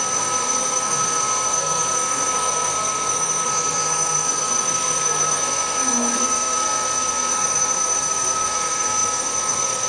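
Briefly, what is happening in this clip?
Milling machine spindle running steadily with a constant high whine while its drill bit cuts holes in a metal dial.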